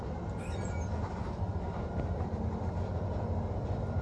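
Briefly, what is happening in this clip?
Intercity bus's diesel engine running under way with a steady low drone and road noise, heard from the driver's cab.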